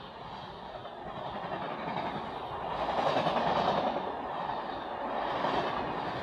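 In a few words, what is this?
train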